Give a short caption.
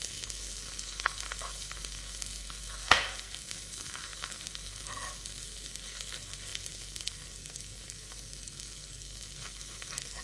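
Corn kernels sizzling in a small pan over a gas burner as they roast toward golden, a steady faint high hiss. A few light knife taps on a plate sound as lettuce is cut.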